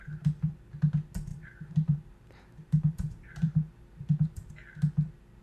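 Short, clipped fragments of a recorded voice heard in an uneven string of brief blips, about two a second, as an Adobe Flash timeline with an audio layer is stepped through frame by frame. Light clicks come with the blips, and a faint steady hum lies underneath.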